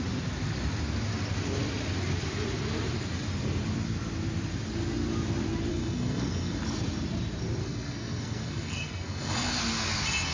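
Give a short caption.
A procession of motorcycles and scooters riding slowly past, many engines running at once without a break.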